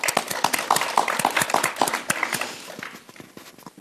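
A small audience applauding briefly with sparse, distinct handclaps that die away after about two to three seconds.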